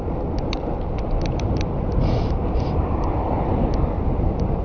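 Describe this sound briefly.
Riding noise from a Giant Iguana mountain bike on a paved road: wind rushing over the microphone and tyre noise, with frequent short clicks and rattles from the bike.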